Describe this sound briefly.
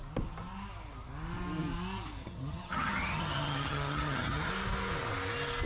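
Small drone's motors running, their pitch wavering.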